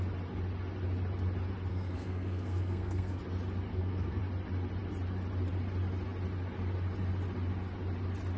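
Steady low machine hum with an even hiss, such as a running appliance makes, with a few faint ticks over it.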